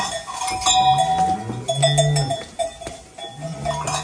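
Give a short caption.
Livestock calling in about four low, drawn-out cries, with an animal's neck bell clinking steadily among them.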